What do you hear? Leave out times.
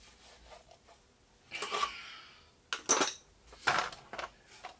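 Metal sockets clinking and rattling in a plastic Irwin bolt-extractor case as it is handled and opened and a socket is taken out.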